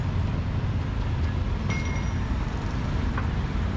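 Steady rumble of street traffic with motorbikes passing. About two seconds in, a short metallic clink rings briefly.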